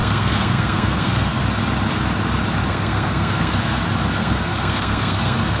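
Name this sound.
engine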